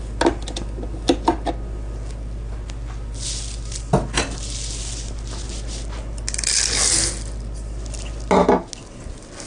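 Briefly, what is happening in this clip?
A spatula scraping and tapping on a stand mixer's metal paddle and steel bowl.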